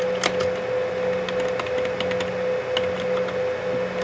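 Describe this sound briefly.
Typing on a computer keyboard: irregular key clicks, entering a command. Under it runs a steady electrical hum.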